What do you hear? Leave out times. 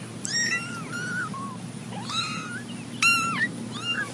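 Two young kittens mewing over and over: about a dozen short, high-pitched mews, some in quick pairs.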